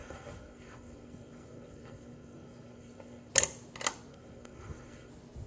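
Quorum Capri ceiling fan running with a low, steady hum. About two-thirds of the way through, two sharp clicks about half a second apart stand out above it.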